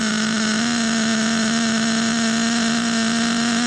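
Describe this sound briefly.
HPI K5.9 big-block nitro engine in an HPI Savage XL running really loud, about 129 decibels up close, rich on the carburettor's factory needle settings.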